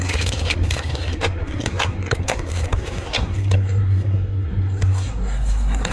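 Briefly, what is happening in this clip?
Hands pressing and kneading slime, with metallic foil crinkling and tearing over it and many sharp little pops and crackles. Later, soft white slime is squished and pulled, and the crackling comes faster and louder.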